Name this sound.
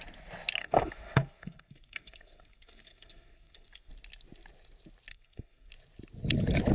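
scuba regulator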